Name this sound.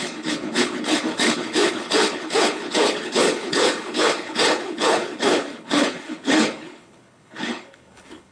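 handsaw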